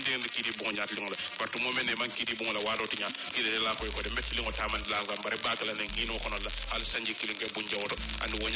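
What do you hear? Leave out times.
Only speech: continuous talk in the manner of a radio news broadcast, in a language the recogniser did not write down.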